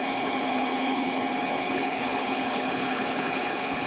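Electric motor-generator set, an electric motor driving a generator, running at constant speed with a steady hum and whine made of several unchanging tones.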